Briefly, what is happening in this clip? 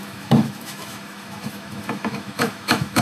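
Kitchen knife slicing shallots and chopping herbs on a wooden cutting board.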